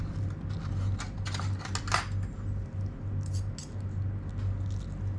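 Irregular light clinks and taps of small hard objects knocking together, the sharpest a little over one and a half seconds in and another just before the end, over a steady low hum.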